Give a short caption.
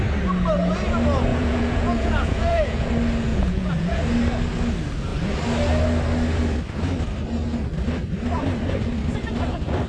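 Engine of a small Ferrari-styled speedboat running hard, its steady note dipping and rising again several times as the throttle is eased and opened, over a wash of water and wind.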